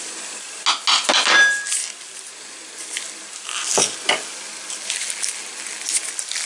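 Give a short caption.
Metal-on-metal clinks and taps of a small spanner and pliers working the pivot nut off a pair of old tin snips, with the snips shifting on a hard surface. Scattered sharp clicks throughout.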